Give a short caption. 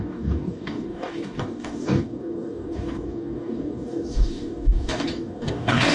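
Irregular sharp clicks and knocks of kitchen work at the counter: a knife and a wooden cutting board being handled.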